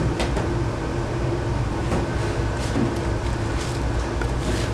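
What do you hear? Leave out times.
Steady low mechanical hum, with scattered light clicks and knocks over it.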